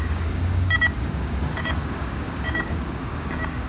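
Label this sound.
crossing signal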